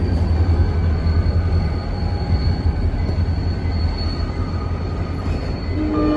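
Train rumbling on the tracks with a steady high-pitched wheel squeal. Near the end a sustained chord of several steady tones comes in and grows louder.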